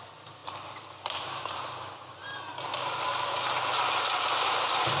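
Badminton rally: the shuttlecock is struck by rackets in sharp pops, starting with the serve. Arena crowd noise swells from about halfway in.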